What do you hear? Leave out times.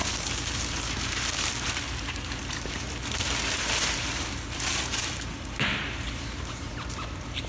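Clear plastic wrapping rustling and crinkling as it is pulled off a 3D printer.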